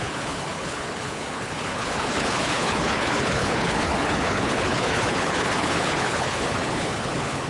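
Ocean surf: a steady wash of waves that swells a few seconds in and eases off again.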